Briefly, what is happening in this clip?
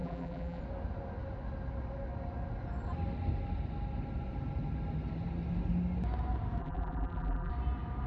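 Street traffic and vehicle rumble.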